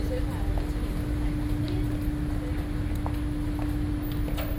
Ambient noise, Outside the community center, Sony PCM D50 + Soundman OKM II
台北市 (Taipei City), 中華民國